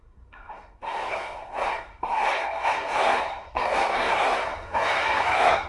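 Three small round containers being slid and shuffled across a ceramic tile floor for a shell game: loud scraping in strokes of about a second each, starting about half a second in.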